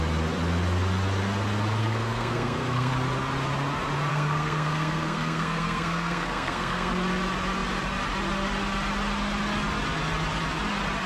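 Subaru FB25 flat-four with its CVT, under load on a chassis dyno, its pitch climbing slowly and dipping briefly near the end, with a whine rising along with it. This is a baseline pull on the factory tune, which the tuner finds running very lean and unhappy.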